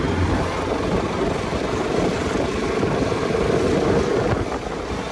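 Bajaj Pulsar RS200 motorcycle on the move, its single-cylinder engine running steadily under a rush of wind over the microphone.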